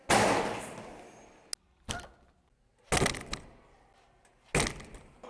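Four loud bangs against metal school lockers, about a second or so apart, each ringing out in a long echo down the hallway; the first is the loudest.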